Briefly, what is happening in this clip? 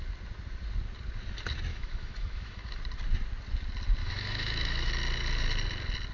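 Honda motor scooter being ridden over a rough dirt track, its small engine running under wind and road noise.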